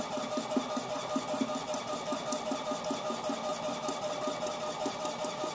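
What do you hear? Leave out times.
Milkbot mini milk vending machine's dispensing pump running steadily with a fast pulsing hum as it fills a bottle.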